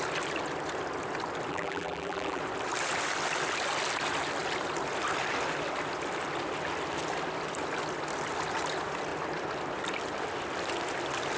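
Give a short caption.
River water washing and lapping against the shore as a steady hiss, swelling into louder splashing surges a few times. A faint steady low hum sits underneath.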